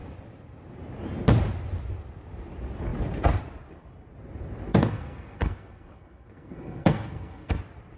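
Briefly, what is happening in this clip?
Aerial firework shells from a La Tirrena Fireworks display bursting in quick succession.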